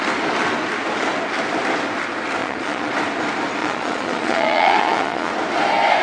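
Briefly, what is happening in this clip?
Arena crowd noise: a steady hubbub of many voices.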